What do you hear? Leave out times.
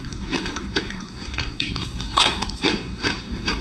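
A person biting and chewing crunchy sushi, with repeated crisp crunches and wet mouth clicks.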